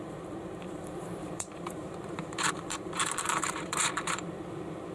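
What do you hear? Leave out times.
Small plastic building bricks clicking and rattling as they are picked from a pile on a baseplate and snapped together.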